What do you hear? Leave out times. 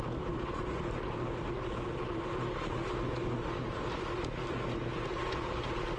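Steady rush of wind and tyre-on-road rumble from a road bike ridden fast in a criterium pack, heard on a bike-mounted action camera, with a steady hum beneath it.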